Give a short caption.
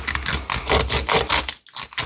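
A burst of crinkling and tearing.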